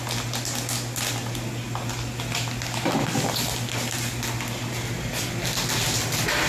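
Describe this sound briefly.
Crinkling and small clicks of a plastic packet being handled and opened by hand.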